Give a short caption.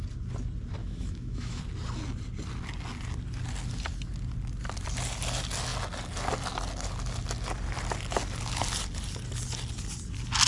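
Rustling and scraping of a fabric bag being rummaged and a plastic cup of dry cat food being handled, with scattered small clicks.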